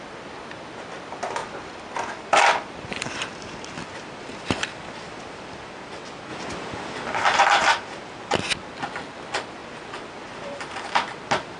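Scattered short, sharp clicks and taps at close range. The loudest comes a little over two seconds in, a quick run of several falls about two-thirds of the way through, and fainter ones follow.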